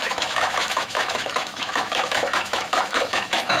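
A wire whisk beating liquid egg-and-milk crepe batter in a plastic bowl. It gives rapid, uneven clicking and tapping as the wires strike the bowl.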